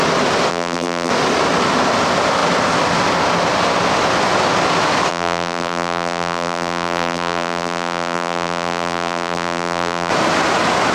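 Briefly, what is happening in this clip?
Inside a Montreal Métro MR-63 rubber-tyred car in motion: a steady rushing noise from the tyres and running gear, with faint motor whines that slowly shift in pitch.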